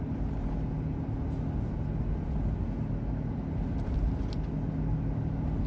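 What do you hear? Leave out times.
Steady road and engine noise heard inside the cabin of a moving car, with a low even hum.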